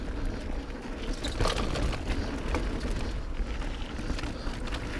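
Mountain bike riding fast along a dirt singletrack: a steady low rumble of wind and tyres on the trail, with scattered clicks and knocks from the bike rattling over the ground.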